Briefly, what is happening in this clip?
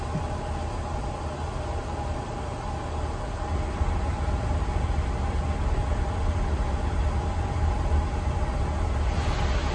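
Steady low rumble with a faint hum, from a Boeing 777-300ER's running Honeywell 331-500 auxiliary power unit and the airflow it drives, heard from inside the flight deck.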